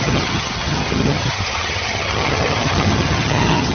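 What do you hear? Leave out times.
Heavy rain pouring down, a loud steady hiss of water striking roofs and a paved street.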